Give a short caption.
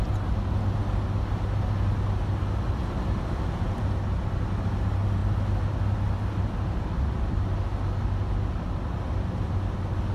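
Steady noise inside a moving car cruising on an open road: a constant low drone of engine and tyres on the pavement, with a softer hiss above it.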